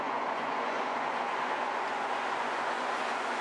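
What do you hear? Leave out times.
Rubber-tyred Montreal metro train, an MPM-10 Azur, entering the station and running along the platform.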